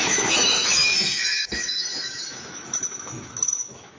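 A room shaking in an earthquake: a loud rattling and clattering noise with high-pitched squealing that starts suddenly and slowly fades, with a few louder knocks near the end.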